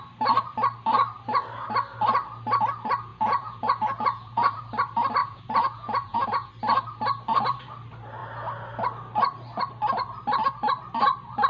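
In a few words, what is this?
waterhen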